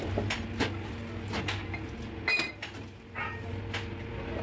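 Steel excavator track chain parts clanking as they are handled and set in a pin press: about half a dozen sharp metallic knocks, two of them ringing briefly. A steady machine hum runs underneath.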